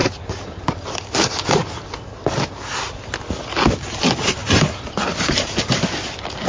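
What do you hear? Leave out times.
Cardboard boxes and packaging being handled and opened: irregular knocks, scrapes and rustles.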